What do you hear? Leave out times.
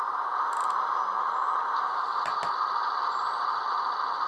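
The sampled diesel engine sound of a class 106 (DR V 60) shunting locomotive running steadily, played by the sound decoder through the H0 model's small loudspeaker, thin and with little bass.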